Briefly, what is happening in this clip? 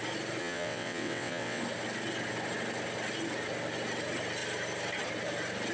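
Mushroom substrate bag-filling machine running steadily while bags are filled with sawdust substrate.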